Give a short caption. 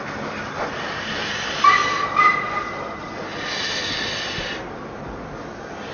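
South African GMAM Garratt steam locomotive hissing steam in surges as it moves slowly off.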